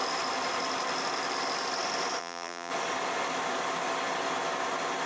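Schaublin SV52 milling machine running steadily, a hum of motor and gearing with a high whine that rises slightly and fades about three seconds in.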